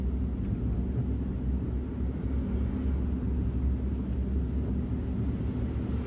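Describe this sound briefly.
Steady low drone of a vehicle's engine and road noise heard from inside the cabin on a rain-soaked highway.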